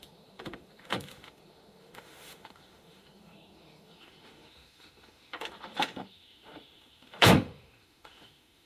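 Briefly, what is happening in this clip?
Camping gear being packed into a pickup truck: scattered knocks and clunks.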